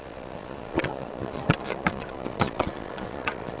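Choppy water splashing and lapping against a small jon boat, broken by a handful of sharp knocks and clacks on the boat.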